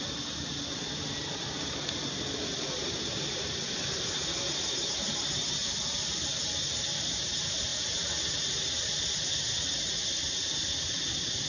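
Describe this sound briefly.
A steady, high-pitched chorus of cicadas buzzing without a break.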